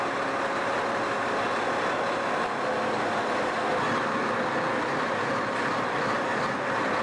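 Large Hyster forklift's engine running steadily, with a steady whine over the engine noise.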